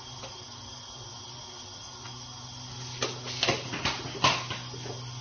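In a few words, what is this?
kitchen utensils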